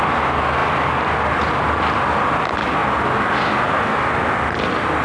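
Steady outdoor background noise with a few brief, sharp clicks scattered through it.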